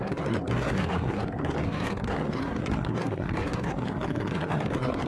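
Strong wind buffeting the microphone, a loud, steady low rumble that rises and falls.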